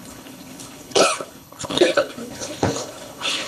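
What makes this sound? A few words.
cough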